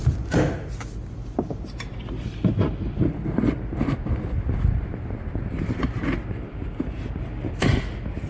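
Plastic interior trim clips being pried out with a pick: a series of scattered clicks and snaps, the loudest about half a second in and another near the end, with light rustling of carpet between them.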